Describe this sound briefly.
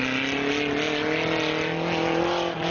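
Off-road race truck's engine running hard under throttle.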